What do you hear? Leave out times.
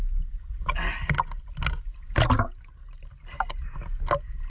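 Seawater sloshing and splashing around a camera held at the waterline, with a steady low rumble of water on the microphone and a few sharp splashes.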